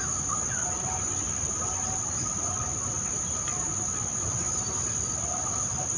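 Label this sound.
insect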